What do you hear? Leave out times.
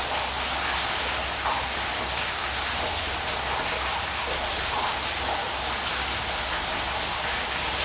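Waterfall: a steady, even rush of falling water, with faint brief splashes scattered through it.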